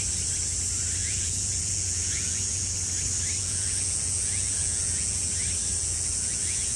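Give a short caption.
Steady high-pitched drone of an insect chorus, with faint short chirps repeating evenly over it and a low rumble underneath.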